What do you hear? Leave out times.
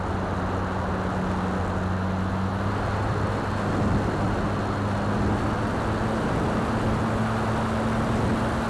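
Onboard sound of a Multiplex FunCub RC plane in flight: its electric motor and propeller give a steady drone under loud rushing wind on the camera's microphone.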